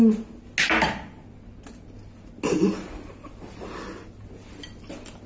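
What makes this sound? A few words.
eating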